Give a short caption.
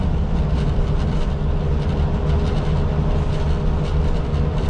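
City bus running at a steady pace, heard from inside the cabin: an even low engine and road rumble that does not change.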